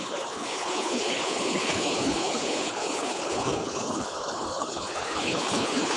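Small waves breaking and washing up over a pebble shore, a steady rush of surf, with gusts of wind buffeting the microphone.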